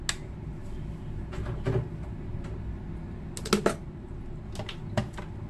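A dozen or so light, sharp kitchen clicks and knocks, scattered in small clusters, as utensils and containers are handled, over a low steady background hum.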